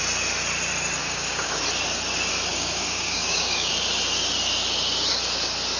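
Pressure washer wand spraying, a steady hiss of the water jet, with the 8 GPM machine's engine humming low underneath.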